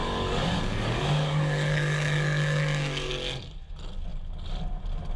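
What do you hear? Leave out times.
Drag car's V8 engine running at the starting line.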